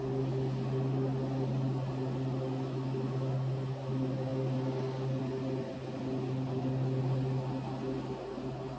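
Engine of an Exmark 48-inch Turf Tracer walk-behind mower running steadily while mowing grass, with an even, unbroken hum.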